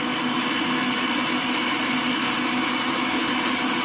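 Frigidaire stand mixer running at a steady speed, its beater mixing cake batter in the bowl.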